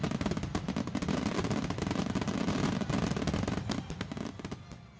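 Aerial fireworks going off in a dense barrage: many rapid bangs and crackles over a continuous rumble, fading away near the end.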